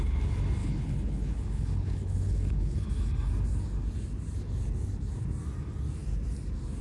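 Whiteboard eraser rubbing marker writing off a whiteboard in repeated quick wiping strokes, over a steady low hum.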